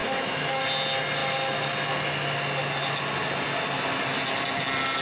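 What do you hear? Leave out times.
CNC router spindle running steadily as its bit mills a bubinga wood block into a sculpture: a constant machine hum and whine over the hiss of the bit cutting wood.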